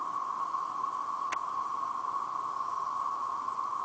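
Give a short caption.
Mass chorus of 13-year periodical cicadas (Brood XIX): a loud, steady, unbroken whine, with a few faint clicks.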